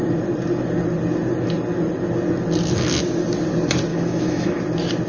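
A steady low hum, with a few faint taps and rustles as a paper sticker is pressed onto a planner page.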